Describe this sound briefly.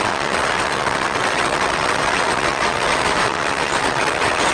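Steady rushing of a river's flowing water.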